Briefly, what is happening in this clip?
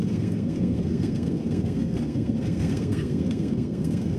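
Steady low rumble of an Airbus A320-family jet airliner's engines and wheels, heard from inside the cabin as it rolls along the runway, with a few faint rattles.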